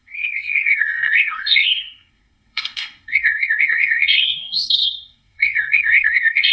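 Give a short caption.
A male white-rumped shama (murai batu) singing a run of short whistled phrases with short pauses between them.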